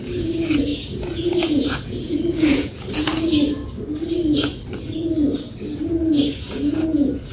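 A dove cooing over and over, one short low coo about every three-quarters of a second. Scissors snip through stiff cardboard, with a sharp click about two and a half seconds in.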